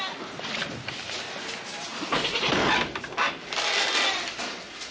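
A few sharp knocks and clunks, the loudest about two and a half seconds in, with a goat bleating faintly afterwards.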